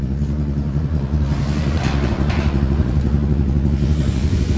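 Steady low rumble of an engine running, with a couple of light knocks about two seconds in.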